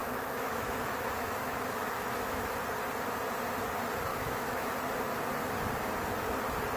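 Swarm of honey bees leaving the hive: a steady, dense buzzing of thousands of bees in the air, with no break or change.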